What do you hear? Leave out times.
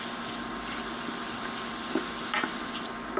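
Wooden spoon stirring diced vegetables and mushrooms sweating in butter in a metal frying pan: a soft steady sizzle.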